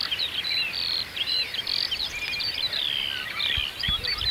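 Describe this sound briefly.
Dawn chorus of many songbirds singing at once: a dense, unbroken tangle of overlapping high chirps, trills and whistles with no pause.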